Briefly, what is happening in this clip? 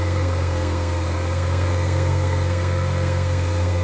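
Freshly rebuilt Toyota 2E 1.3 L four-cylinder engine idling steadily. It is held up at about 1300 rpm while still cold, and its ignition timing is a little retarded.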